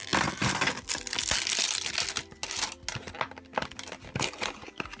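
Thin plastic shrink-wrap band crinkling and tearing as it is peeled off a plastic cup's domed lid, in irregular crackles and sharp clicks, densest in the first couple of seconds.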